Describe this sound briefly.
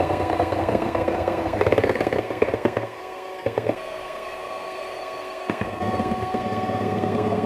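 Electric hand mixer running, its beaters whipping egg whites into meringue: a steady motor whine with the beaters clicking against the bowl now and then.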